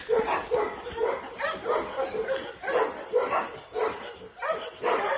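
A dog barking over and over, about three barks a second.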